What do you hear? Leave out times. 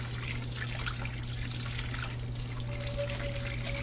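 Water running steadily into the drum of a Brastemp Vantage 8.5 kg high-efficiency top-load washer as it fills, over a steady low hum.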